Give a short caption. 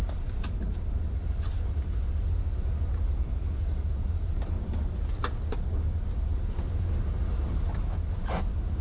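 Intercity coach driving on a wet highway in heavy rain, heard from inside the cab: a steady low rumble of engine and road noise, with a few short sharp clicks.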